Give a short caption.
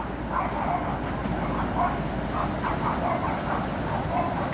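CSX diesel locomotives leading a mixed freight train, engines running as the train moves slowly during switching. Over the steady rumble comes a string of short, repeated mid-pitched sounds.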